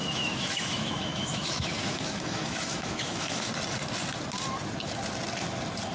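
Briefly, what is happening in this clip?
Outdoor ambience with dry leaf litter: scattered clicks and crackles, with several brief high chirps.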